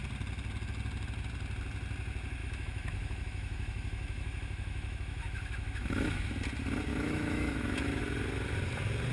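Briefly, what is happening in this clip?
Kawasaki KLR dual-sport motorcycle running at low speed on a rocky trail, its engine note rumbling steadily.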